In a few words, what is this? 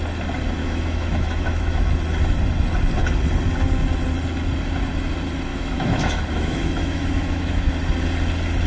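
motor grader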